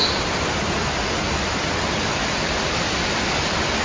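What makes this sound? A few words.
bird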